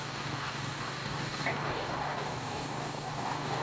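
Engine of the vehicle being ridden, running with a steady low hum under road and wind noise, with one short knock a little before halfway.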